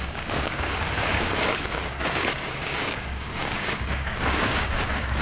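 Woven polypropylene sack rustling and crinkling loudly as hands stuff cauliflower heads and leaves into it.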